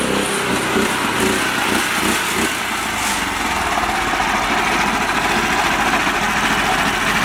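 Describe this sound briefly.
Small engine of a mini tractor running steadily as the tractor is driven through mud.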